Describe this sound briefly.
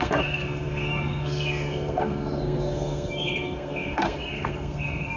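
A few sharp clicks and knocks.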